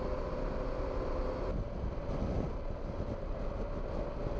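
Wind rush and road noise from a Harley-Davidson Pan America cruising at highway speed, over a steady engine hum. The sound shifts abruptly about two seconds in.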